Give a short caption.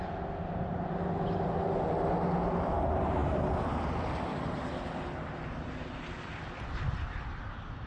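Engine drone of something passing by.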